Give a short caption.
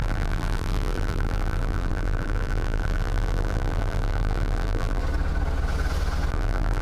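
Inboard engine of a fishing boat running steadily at idle, a loud, even low drone.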